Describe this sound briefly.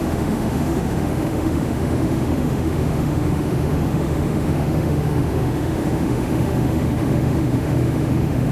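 Rice mill machinery running steadily while milling paddy into rice: a loud, continuous machine hum.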